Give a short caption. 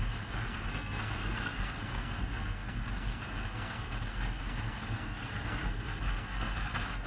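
Steady driving noise from a Mercedes-Benz W126 on the move: a constant low rumble with a hiss above it and no sudden events.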